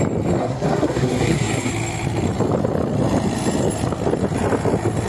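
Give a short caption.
Mahindra Yuvo 475 tractor's four-cylinder diesel engine running steadily under load while it drives a rotavator through the soil.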